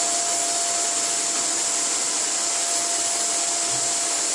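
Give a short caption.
Canister vacuum cleaner running steadily, a continuous motor and airflow noise.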